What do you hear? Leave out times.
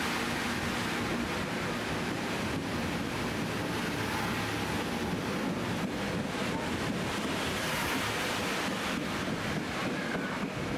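Metro-North commuter train departing and passing close by.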